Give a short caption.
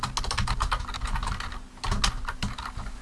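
Typing on a computer keyboard.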